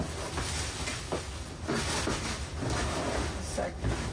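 Rustling and a few light knocks as a plastic-wrapped box is handled and set down on top of suitcases.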